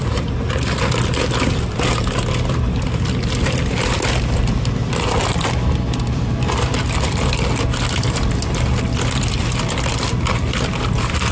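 Hands squishing and turning raw chicken in a wet marinade, with scattered rustling and a couple of sharper knocks about four and five seconds in, over a steady low hum.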